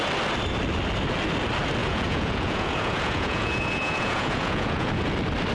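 Loud, steady wind rushing over the microphone of the rocket's onboard camera as the rocket falls back toward the ground.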